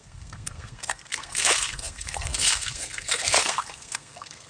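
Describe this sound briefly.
Muddy water sloshing and splashing as it is scooped up and poured out with a steel bowl and stirred by hands digging in shallow mud. The splashing comes in two spells.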